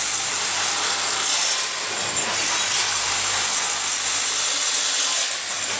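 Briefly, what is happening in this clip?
Vibratory bowl feeders running, the bolts and rubber O-rings in their bowls rattling and chattering continuously over a steady low hum.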